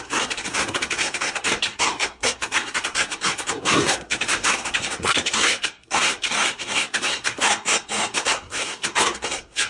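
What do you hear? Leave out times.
Metal scraper blade rasping across a cement screed floor in quick repeated strokes, scraping off sand and residue over a resin-filled crack.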